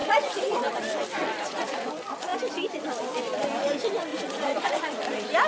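Several people chattering at once in a steady babble of overlapping voices, with one voice rising sharply in pitch near the end.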